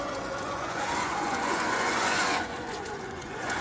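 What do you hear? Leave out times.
Brushed electric motor and drivetrain of a 1/10-scale RC crawler whining as it drives, the pitch wandering up and down with the throttle, over a steady rough noise of the truck working over the ground.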